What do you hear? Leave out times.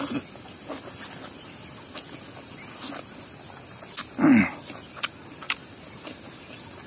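Insects chirring steadily in a rural field, with small scattered clicks and smacks of someone eating by hand.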